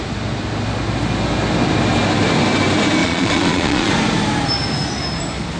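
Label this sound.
traffic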